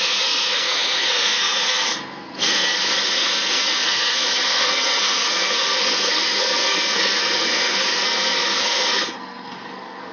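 Tape bonding machine with edge trimmer running as it lays adhesive tape along the edge of underwear fabric: a loud steady noise that dips briefly about two seconds in, then drops to a quieter steady hum near the end.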